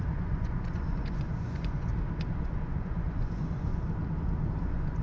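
Steady road and engine rumble of a car cruising along a highway, heard from inside the cabin.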